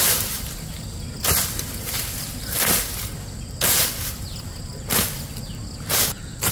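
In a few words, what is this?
swishing strokes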